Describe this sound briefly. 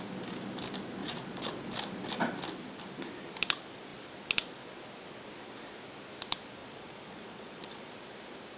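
Computer mouse buttons clicking.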